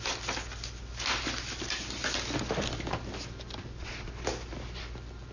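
Clothing rustling and scattered light knocks and clicks as a person gets up from an upholstered armchair and moves away, the sharpest knock about a second in, over a steady low hum.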